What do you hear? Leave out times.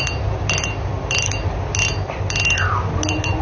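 Shimano Stella FK 1000 spinning reel being worked by hand.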